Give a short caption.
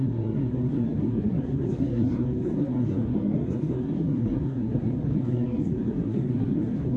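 Steady airliner cabin noise from the engines and airflow during descent for landing: an even, low rush with a few faint clicks.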